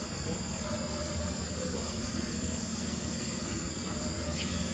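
Steady background ambience: a low hum like a distant engine idling, with a constant high-pitched drone over it.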